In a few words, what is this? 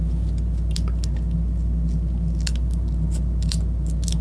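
paper handling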